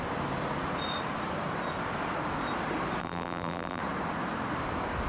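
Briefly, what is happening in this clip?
Steady traffic noise from cars passing on a town road.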